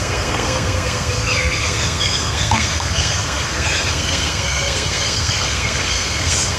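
Outdoor tree-canopy ambience: a steady low rumble and hiss, with faint high steady tones and a few short, high chirps spread through it.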